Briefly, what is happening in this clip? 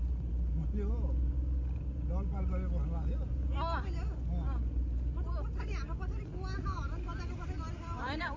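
Inside a car's cabin.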